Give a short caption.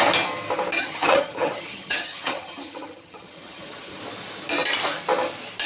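Metal spatula scraping and clattering against a metal pan as boiled taro corms (kochumukhi) are stirred through a thick yogurt masala. The strokes are irregular, with a couple of brief lulls.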